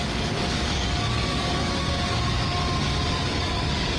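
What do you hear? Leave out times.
Steady low rumble of a distant New York subway train on the elevated line.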